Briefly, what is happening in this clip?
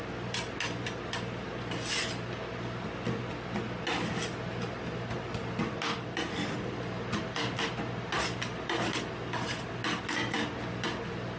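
Two metal spatulas chopping and scraping chocolate into ice cream base on a chilled steel plate.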